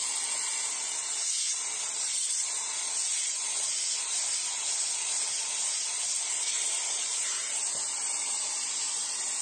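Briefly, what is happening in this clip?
Vacuum cleaner running steadily, a hissing rush of air at its hose nozzle as it sucks dust off a desktop computer's case fan.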